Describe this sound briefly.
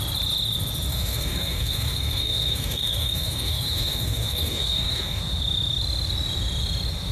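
Crickets chirping in a steady chorus, a continuous fast-pulsing high trill, over a low steady rumble, with a few faint clicks.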